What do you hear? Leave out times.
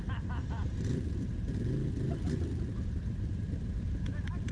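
Quad (ATV) engine idling with a steady low rumble throughout.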